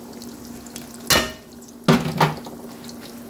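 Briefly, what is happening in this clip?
Fish balls and kikiam frying in oil in a metal wok.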